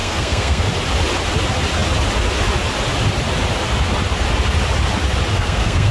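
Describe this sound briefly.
Ocean surf washing continuously onto a shore, with wind rumbling on the microphone.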